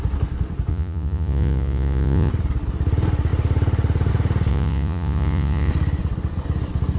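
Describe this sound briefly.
Motorcycle engine under way, heard from the rider's seat.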